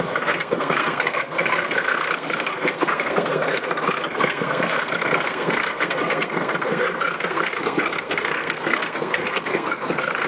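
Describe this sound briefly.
Small cement mixer running, its drum turning and rattling as soapy water and clothes slosh and tumble inside.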